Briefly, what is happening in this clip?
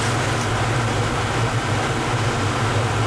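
Steady hum of room ventilation running: a constant low drone under an even airy hiss.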